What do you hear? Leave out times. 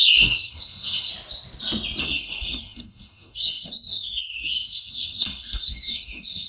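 Brown-chested jungle flycatcher singing.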